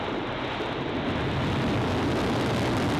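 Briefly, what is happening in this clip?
Boeing F/A-18F Super Hornet's twin General Electric F414 turbofans roaring at full power with afterburners lit as the jet pulls up and climbs away.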